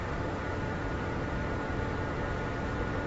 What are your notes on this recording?
water pump of sewer works site at night, the city, the country & me: february 6, 2014